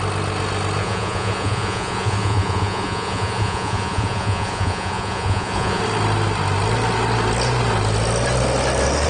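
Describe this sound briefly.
International 955 tractor's diesel engine running steadily at low revs while its crane holds a fertilizer bag over the spreader.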